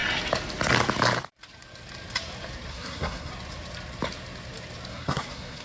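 A house burning fully involved: fire crackling with scattered sharp pops over a steady low rumble. The sound drops out for an instant about a second in.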